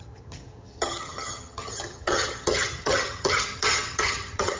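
A spoon scraping and tapping against a stainless steel mixing bowl while scooping out stiff meringue: a run of sharp clicks, about two or three a second, loudest in the middle.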